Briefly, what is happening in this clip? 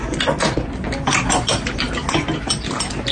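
Close-miked mukbang eating: chewing and lip smacking on octopus and rice cakes, heard as a quick, irregular run of wet clicks and smacks, with now and then a light clink of utensils.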